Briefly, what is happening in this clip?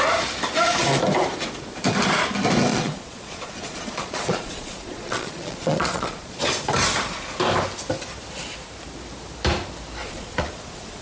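Cardboard packaging handled with knit gloves: scattered taps and knocks as the webcam's outer printed box is worked off its black inner box.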